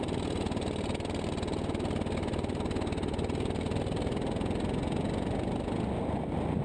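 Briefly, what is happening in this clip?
Go-kart engine heard from on board, running continuously at speed. Its pitch rises and falls as the kart accelerates down the straights and slows for the corners, over a constant rush of noise.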